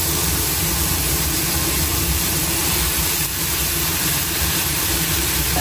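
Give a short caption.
A steady, loud hiss with a low rumble underneath, from pork and cabbage stir-frying in a wok over a gas burner.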